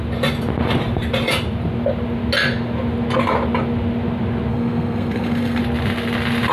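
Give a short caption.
A metal spatula knocking and scraping against an iron tawa while a horse gram flatbread is turned and pressed on it: scattered clinks.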